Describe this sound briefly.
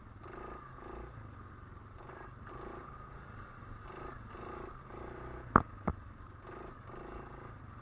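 ATV engine running steadily at riding speed on a dirt trail, a low, muffled rumble.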